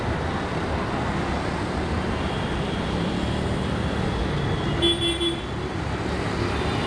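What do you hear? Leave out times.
Steady city road traffic: the running of auto rickshaws, motorcycles and cars passing close by, with short horn toots now and then and a sharper horn sound late on.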